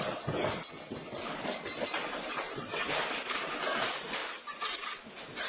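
A house shaking in an earthquake: a dense, continuous rattling and clattering of the building and the things in it, with many sharp clinks and knocks. It sets in abruptly and stays loud throughout.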